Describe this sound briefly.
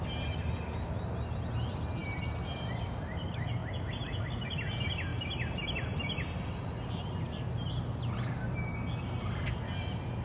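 Wild turkey gobbling amid a chorus of songbirds, which sing repeated quick phrases throughout. There is a steady low background rumble.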